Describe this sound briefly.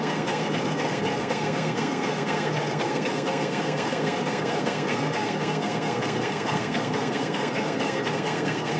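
Laser engraver raster-engraving a photo into cherry wood: the head carriage sweeps rapidly back and forth with a fast, even mechanical rattle over the steady hum of the machine's fan.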